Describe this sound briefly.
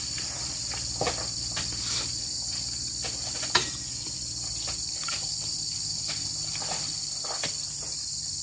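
Scattered dull thuds and knocks as oil palm fruit bunches are speared with a pole and thrown onto a truck's bed, over a steady high insect chorus.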